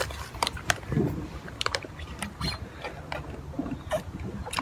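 A child eating fizzy sour sweets from a plastic bag: irregular crunching and sharp clicks from chewing and the crinkling bag.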